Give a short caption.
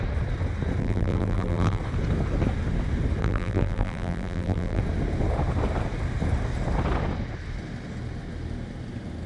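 Wind buffeting the microphone over a steady low engine drone, as from a moving vehicle, rising and falling in gusts.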